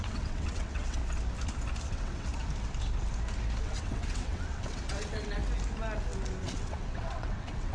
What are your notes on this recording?
atmosphere at the Fluxus Bridge